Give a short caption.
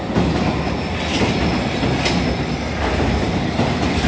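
A London Underground S7 Stock train running along the track, its wheels clacking irregularly over the rail joints, with a faint steady high whine above.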